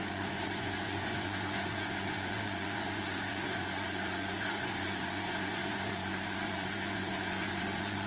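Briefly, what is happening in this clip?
Beko WTB741R2A washing machine running with its drum spinning the load, a steady motor hum.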